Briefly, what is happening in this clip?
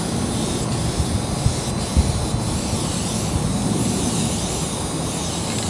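Aerosol spray-paint can hissing in long bursts with short breaks as paint is sprayed onto the steel side of a freight car.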